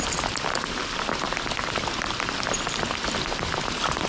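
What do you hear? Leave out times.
Steady rain falling, heard as a soft even hiss with many irregular ticks of individual drops striking.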